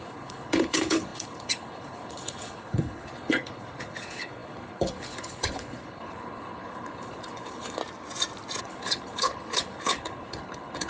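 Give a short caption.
Hand tools working on a Weber Q grill's cast-aluminium lid: pliers and a screwdriver loosening the lid's hinge pin and bolts. Irregular metallic clicks, ticks and scrapes, with a few louder knocks.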